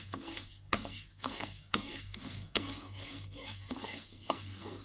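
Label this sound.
stirring rice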